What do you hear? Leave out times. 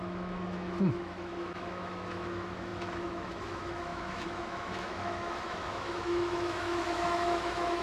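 Pool pumps and Trane air-conditioning condensers running, a steady machinery hum of several held tones.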